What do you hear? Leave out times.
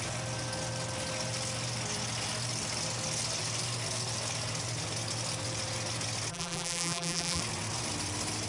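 Bounty Hunter monster truck's engine idling steadily with a low, even rumble, not revved.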